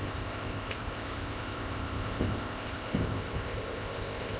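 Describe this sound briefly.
Steady engine and road noise of a moving bus, heard from inside the cabin.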